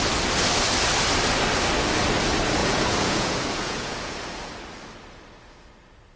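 Rushing water as a submarine's bow breaks the surface: a steady, loud hiss that fades away over the last few seconds to a faint hiss.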